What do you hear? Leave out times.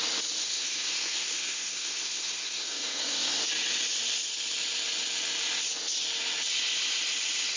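Bench belt grinder's abrasive belt grinding steel: a steady hiss over the motor's hum, with a few short breaks where the metal comes off the belt.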